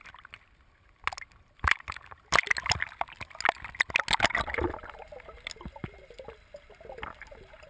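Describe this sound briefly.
Water rushing, gurgling and splashing over a GoPro's housing on a boat-towed Plana Sub board as it is dragged through and under the surface, with a dense crackle of bubbles.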